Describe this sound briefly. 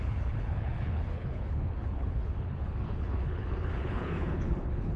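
Vehicle driving through city traffic: a steady low rumble of road and wind noise.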